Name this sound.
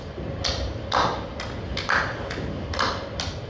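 taps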